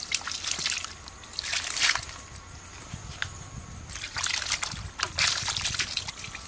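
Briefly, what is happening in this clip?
Water poured from a steel bowl over someone's hands as they are washed, splashing down onto the ground and plants.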